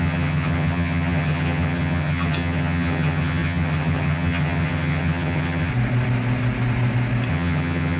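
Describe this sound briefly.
A steady low mechanical hum, with faint scattered clicks over it.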